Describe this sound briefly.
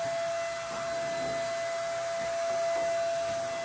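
Wagner paint sprayer's turbine running steadily with a constant high whine over a hiss while paint is sprayed.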